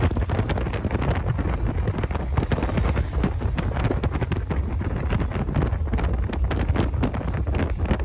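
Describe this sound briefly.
Wind buffeting the microphone on a moving motorcycle, with a steady low engine and road rumble underneath.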